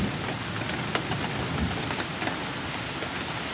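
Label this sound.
thunderstorm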